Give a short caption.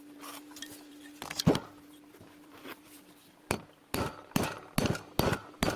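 Hammer blows on a metal drift driving a magnetic shunt, a pack of laminations, out of a microwave oven transformer's core.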